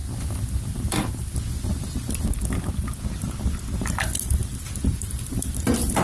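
Wood fire crackling in a fireplace: scattered pops and snaps, the loudest about half a second in and again near the end, over a low steady rumble.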